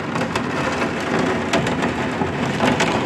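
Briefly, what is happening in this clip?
Heavy thunderstorm rain pouring down, a steady hiss with sharp drops ticking on nearby surfaces.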